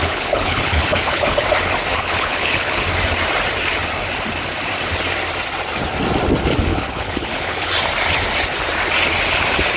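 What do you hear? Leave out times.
Steady road and wind noise from a moving car, a low rumble with a hiss of wind over it.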